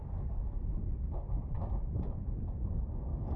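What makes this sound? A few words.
excavator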